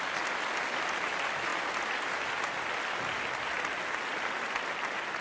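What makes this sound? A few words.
applause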